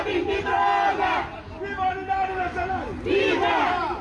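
A small crowd of demonstrators shouting slogans together in long, overlapping calls, loudest at the start, about a second in, and near the end.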